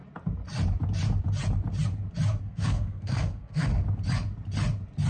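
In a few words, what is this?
knife peeling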